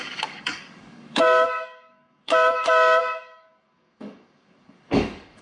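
Wolo Bad Boy electric air horn sounding three blasts, each of two tones together: one of about half a second, then two quick ones back to back. A few clicks come before it, and a short thump near the end.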